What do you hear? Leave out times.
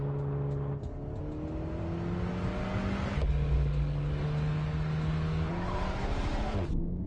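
Alpine A110's 1.8-litre turbocharged four-cylinder engine pulling hard on track, its note climbing and dropping with the throttle and gear changes, with several abrupt jumps in pitch where the sound cuts from one pass to another.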